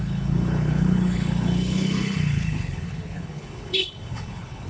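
A motor vehicle's engine running close by, a steady low hum that drops away about two seconds in, then a short horn toot about three and a half seconds in.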